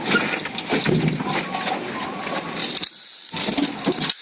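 Wind buffeting the microphone, a loud, rough noise that drops out briefly about three seconds in and again near the end.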